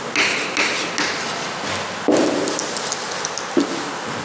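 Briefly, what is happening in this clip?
Chalk writing on a blackboard: irregular sharp taps and short scratches in clusters, with brief pauses between strokes.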